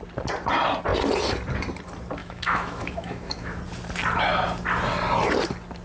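Close-up eating sounds at the table, in several short bursts.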